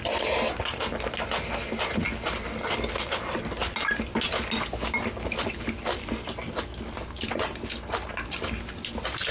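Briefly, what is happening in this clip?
Eating pork-bone soup: cutlery clinking and tapping against bowls in frequent small clicks, mixed with chewing and a few longer slurps.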